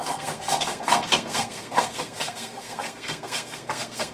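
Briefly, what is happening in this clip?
A potato being pushed back and forth over a mandoline slicer's blade with a hand guard, cutting slices. A few separate strokes come first.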